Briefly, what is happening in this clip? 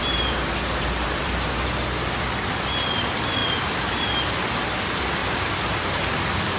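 Steady rain falling.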